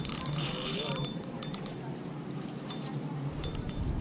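Insect trilling in a high, pulsing tone, with a few sharp clicks.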